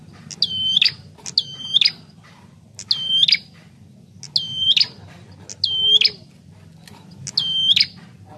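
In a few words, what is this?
tailorbird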